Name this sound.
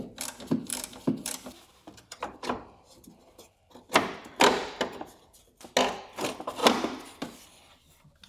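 ratchet wrench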